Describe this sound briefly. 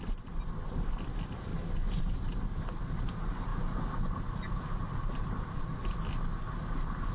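A car driving: a steady engine and road rumble.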